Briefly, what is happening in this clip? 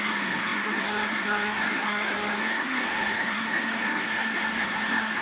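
Vitamix blender motor running steadily, working through a thick load of raw vegetables including beets.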